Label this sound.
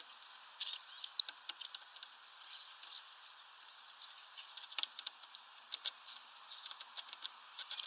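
birds pecking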